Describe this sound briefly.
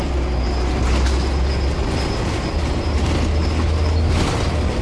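Onboard sound of a Scania OmniCity CN230UB single-decker bus driving: a steady low diesel engine drone that shifts in pitch a few times as it gets under way, over road noise. Short knocks and rattles from the bus's interior fittings come through a few times.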